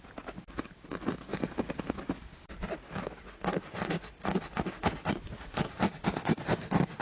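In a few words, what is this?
knife scraping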